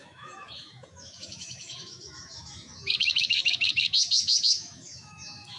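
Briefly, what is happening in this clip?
A caged flamboyan songbird singing repeatedly: about seven short, loud phrases of rapid high trilled notes, with soft twittering between them.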